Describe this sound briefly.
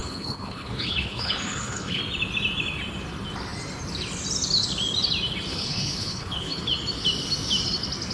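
Garden birdsong: several small birds chirping and singing at once, many short overlapping chirps and trills, over a steady low background noise.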